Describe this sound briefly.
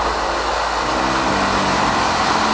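Corsair F4U-4's radial engine and rushing airflow heard inside the cockpit in flight: a loud, steady roar with a low drone underneath.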